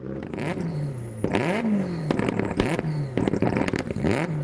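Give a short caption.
Rally cars driven hard on a gravel stage: the engines rev up and down through repeated gear changes.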